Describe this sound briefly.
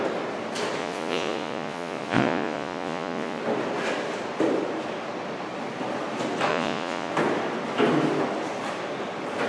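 Steady room hiss broken by scattered knocks and rustles of paper documents and a cardboard box being handled on tables.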